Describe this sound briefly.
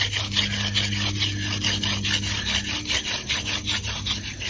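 Friction-fire hand drill: a sunflower-stalk spindle is spun fast between the palms, drilling into a dry conch bracket fungus hearth (Fomitopsis ochracea). It makes a rapid, continuous rasping rub.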